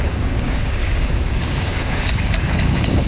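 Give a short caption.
Mountain bike being ridden on a trail, with wind rushing over the microphone and tyre noise in a steady loud rush.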